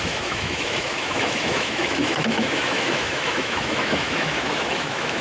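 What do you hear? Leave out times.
Water splashing and rushing along the hull of a small Welsford Navigator sailboat running downwind in stiff wind, with wind on the microphone.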